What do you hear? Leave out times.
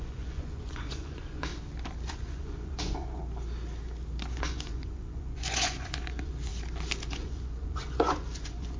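Trading cards handled with gloved hands: a card slid into a plastic sleeve and a rigid clear plastic toploader, with soft scrapes and rustles and a few sharp clicks.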